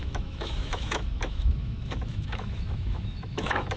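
Awning support poles being pulled loose and handled: a string of irregular sharp clicks and clacks, with a louder clatter near the end, over a steady low rumble.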